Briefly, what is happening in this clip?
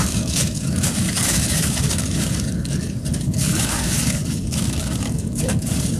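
Aluminium foil being pulled off the roll and torn, crinkling in irregular rustles, over a steady low rumble.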